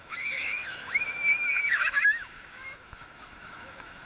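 A young child's high-pitched squeal in two long cries lasting about two seconds, wavering near the end. Faint surf washes behind it.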